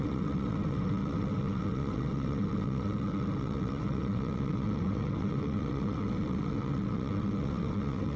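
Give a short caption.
Sany SY55C mini excavator's diesel engine running steadily while the boom and bucket work, the engine note holding an even pitch and level.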